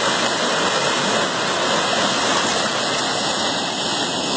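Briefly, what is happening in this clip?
Storm runoff rushing steadily through a drainage gully in flood after heavy rain, churning whitewater.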